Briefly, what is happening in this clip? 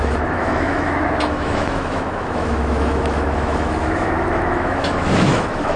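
Inside a diesel city bus under way: the engine note rises several times in steps as the bus pulls through its gears, over a low road rumble. Scattered knocks and rattles come from the bus body.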